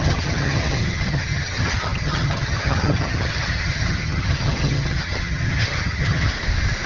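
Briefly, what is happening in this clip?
Wind buffeting the microphone and tyres rumbling over a dirt trail as a mountain bike descends at speed, with short knocks and rattles from the bike over bumps.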